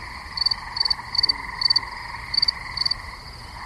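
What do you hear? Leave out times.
Night pond ambience.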